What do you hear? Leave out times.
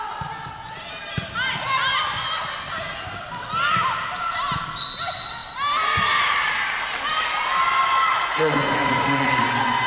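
Volleyball rally sounds in a large gym: players' shouts and calls, with sharp thuds of the ball being hit and bouncing on the hardwood floor.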